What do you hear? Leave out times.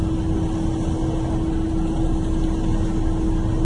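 Steady low rumble of a vehicle heard from inside the cab.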